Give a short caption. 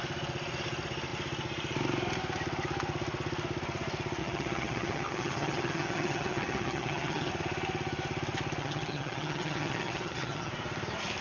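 Small step-through motorbike engine running steadily at low speed as the bike creeps along.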